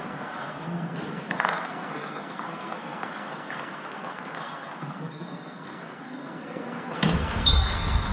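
Table tennis balls clicking off bats and tables in a large sports hall, with a few short high-pitched squeaks. About seven seconds in, a rally starts close by and its ball hits come louder.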